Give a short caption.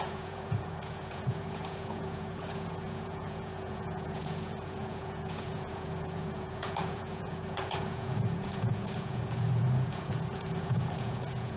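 Scattered, irregular clicks of a computer mouse and keyboard over a faint steady hum.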